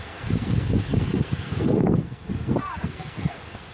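Wind buffeting the microphone in irregular gusts, with a brief voice about three seconds in.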